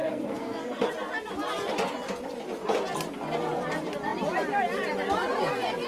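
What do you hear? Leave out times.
Many people chatting at once, overlapping voices with no single clear speaker.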